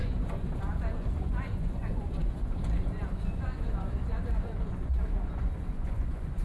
New Taipei City, Taiwan - In the train station platform